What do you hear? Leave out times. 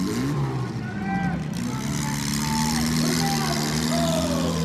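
Demolition derby cars' engines running and revving on a dirt arena, several at once.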